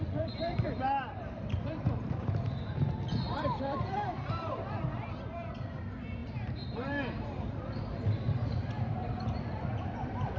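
Basketball being dribbled on a hardwood gym floor while sneakers squeak in short, repeated chirps as players run the court, with voices in the background throughout.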